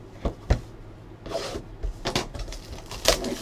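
Hands handling a sealed cardboard box of trading cards: two sharp knocks about half a second in as the box is handled, then the crinkling and tearing of its wrapper as it is opened.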